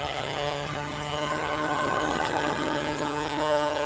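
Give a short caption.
Sterling Models 1/8-scale wooden Racing Runabout R/C boat under way.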